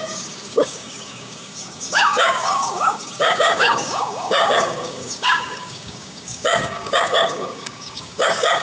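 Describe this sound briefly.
Dogs barking in repeated bouts of short barks.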